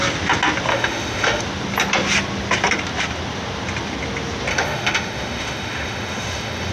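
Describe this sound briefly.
Aluminum siding sheet being slid and positioned in a portable sheet-metal brake.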